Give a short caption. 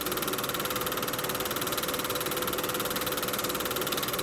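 Cine film projector running steadily: an even mechanical whir with a constant hum, unbroken throughout.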